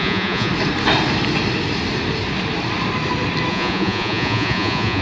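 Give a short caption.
A long Canadian Pacific freight train's cars rolling slowly past in a steady rumble.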